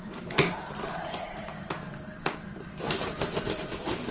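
A knife cutting the packing tape and cardboard of a parcel: a few sharp ticks of the blade, then rough scraping and rustling of the cardboard near the end, over a steady low hum.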